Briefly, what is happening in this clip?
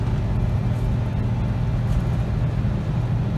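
Volvo B7RLE bus's 7-litre six-cylinder diesel engine and ZF automatic gearbox, heard from inside the saloon while the bus drives: a steady, heavy low drone.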